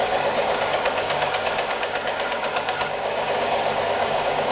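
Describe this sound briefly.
Combination belt and disc sander running steadily, with pine pieces held against its moving belt for shaping. A constant motor hum sits under the gritty hiss of the abrasive on the wood.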